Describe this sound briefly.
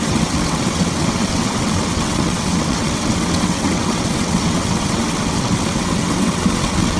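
Water splashing steadily onto the surface of a garden lily pond, an even rushing hiss with a low steady hum underneath.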